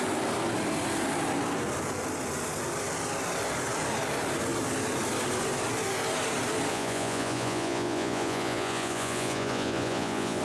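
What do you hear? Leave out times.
IMCA Modified dirt-track race car engines running on the track, a loud, steady drone.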